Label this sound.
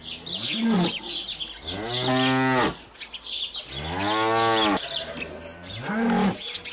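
cow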